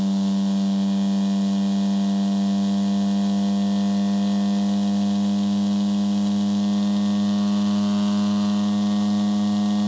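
Low-frequency test tone played on a Motorola Play (2023) phone, heard as a loud, steady buzzing hum with a stack of overtones.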